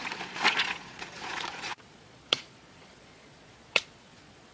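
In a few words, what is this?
campfire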